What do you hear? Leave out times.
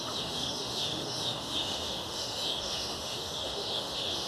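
Many small birds chirping together in a dense, unbroken chatter.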